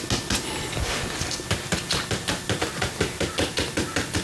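Light, rapid tapping of two 3D-printed plastic molds full of freshly poured liquid plaster, about five quick taps a second, done to vibrate the plaster and let trapped air bubbles rise out.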